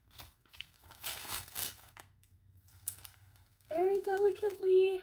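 Paper sleeve and plastic wrapping around a potted African violet rustling and crinkling in short bursts as the stuck sleeve is pulled off. Near the end comes a drawn-out wordless vocal sound from a woman.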